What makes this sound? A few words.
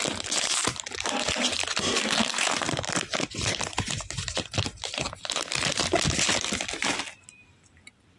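foil wrapper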